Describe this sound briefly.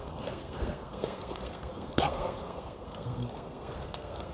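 Fixed-gear bicycle rolling along a city street.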